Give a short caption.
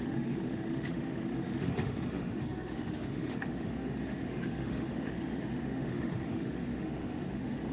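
Mini excavator's diesel engine running steadily as the arm swings and digs, heard from the operator's cab.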